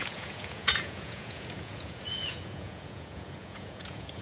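Scattered clicks and clinks of a metal pan and a roti being handled over an open wood fire, with one sharp click about a second in.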